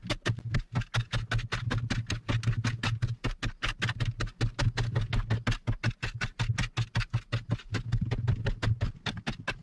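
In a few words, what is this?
digging tool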